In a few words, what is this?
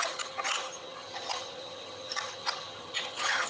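handling noise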